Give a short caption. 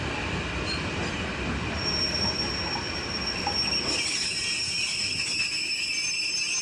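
Freight train of covered hopper wagons rumbling slowly past, with a high steady squeal from the wheels and brakes as it slows.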